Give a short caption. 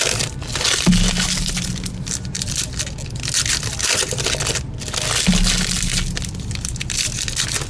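Trading-card packs being torn open and their wrappers crinkled, with the cards inside handled and set down: a string of short tearing and rustling noises, with a few soft knocks on the table.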